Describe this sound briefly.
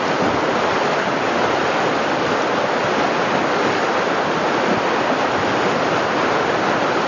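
River rapids: turbulent white water rushing over rocks, a steady, even rush of noise with no swells.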